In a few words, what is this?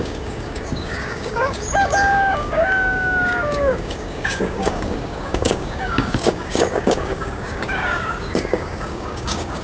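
rooster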